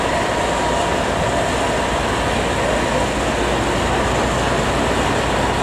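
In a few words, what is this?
traffic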